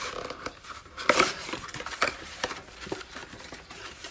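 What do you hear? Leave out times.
Cardboard trading-card mega box being torn open by hand.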